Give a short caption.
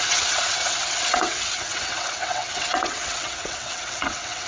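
Oil sizzling steadily as ground spices fry in a metal pot.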